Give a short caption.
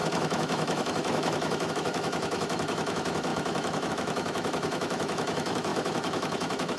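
Embroidery machine stitching steadily: a fast, even rattle of needle strokes that holds without change.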